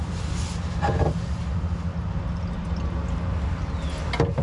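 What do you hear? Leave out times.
A steady low rumble, with knocks and rustles of a metal can and a cloth being handled.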